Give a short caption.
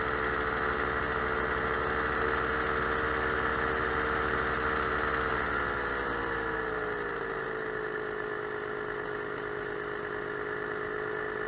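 Small aircraft engine running steadily in flight.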